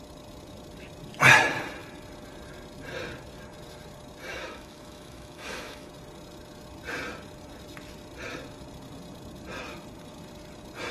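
A man breathing out forcefully in rhythm with dumbbell side lateral raises, one short puff of breath about every second and a half. One loud, sharp sound about one and a half seconds in stands out above the rest.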